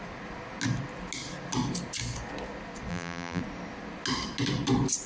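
Light sharp clicks and taps from hands handling a small sealed lead-acid battery and tools: a few spaced out, then a quick cluster of louder clicks near the end.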